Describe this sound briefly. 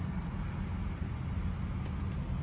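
Steady low rumble of road traffic.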